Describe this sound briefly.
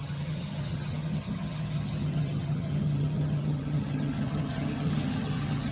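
Old pickup truck's engine revving hard under load as it ploughs through deep mud, tires spinning and throwing mud.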